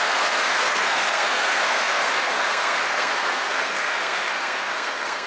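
A crowd applauding steadily, slowly dying down near the end.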